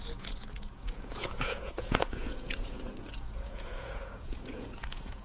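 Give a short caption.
Shells of small spicy shrimp cracking and crunching as they are pulled apart by hand and bitten: a string of sharp, irregular crackles.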